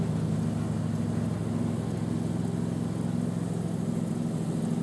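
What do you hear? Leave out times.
Steady drone of an engine or motor running at a constant speed, a low hum that does not change.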